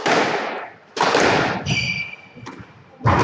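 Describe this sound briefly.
A squash rally.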